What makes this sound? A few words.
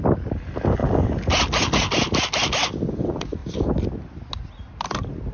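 power drill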